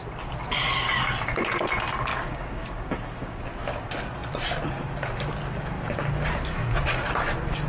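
Dishes and a glass clinking and clattering on a table, loudest in a cluster of sharp strokes about one and a half seconds in, followed by scattered light clicks and taps.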